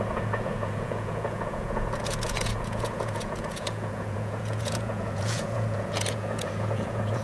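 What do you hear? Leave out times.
Chemins de Fer de Provence diesel railcar running across a viaduct: a steady low engine drone with scattered light clicks.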